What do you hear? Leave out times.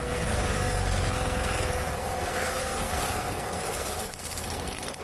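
Compact track loader running a forestry mulcher head into brush: engine noise with a steady high whine from the spinning mulcher drum.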